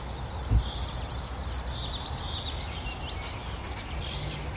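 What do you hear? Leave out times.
Small birds chirping and trilling over outdoor background noise.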